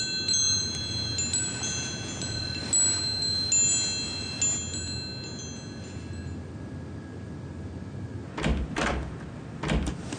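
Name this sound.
chimes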